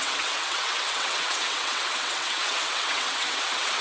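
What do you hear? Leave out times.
Steady, even hiss with no change in level, like rain or rushing water.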